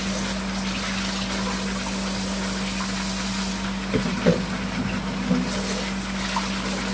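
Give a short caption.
Hot water being poured into a pot of pork chops in a steady stream.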